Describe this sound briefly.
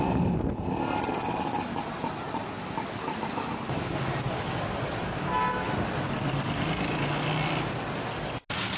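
Street traffic ambience: engines of cars and motorbikes running and passing.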